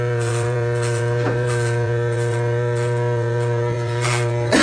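Corded electric hair clippers running with a steady buzz as they are pressed against the scalp to cut hair. A brief louder sound cuts in near the end.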